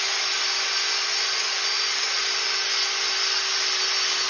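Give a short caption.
Cordless drill running steadily, spinning a cleaning attachment against the cast iron cylinder bore of a Chevy small-block block: a constant motor whine over an even scrubbing hiss.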